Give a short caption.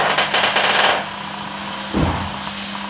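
Handling noise and footsteps from a handheld camera being carried through an empty room.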